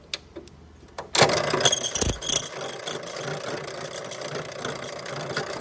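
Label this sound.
key machine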